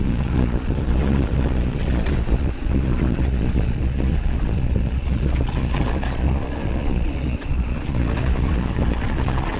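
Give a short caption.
Wind rushing over an action camera's microphone during a fast downhill mountain-bike descent, with the tyres on dirt and the bike rattling and clicking over bumps.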